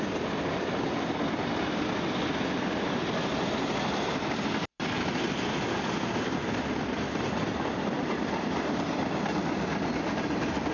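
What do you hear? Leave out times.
Long freight train of covered hopper cars rolling past at close range, a steady noise of wheels on rail.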